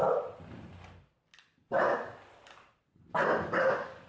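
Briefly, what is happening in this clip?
A bulldog barking at a small toy robot, four barks with the last two close together; the owner says the dog is afraid of the robot.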